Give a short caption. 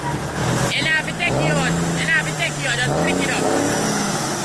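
Straight-piped Cummins L10 diesel in a Leyland truck, loud, revved again and again, its pitch climbing and falling.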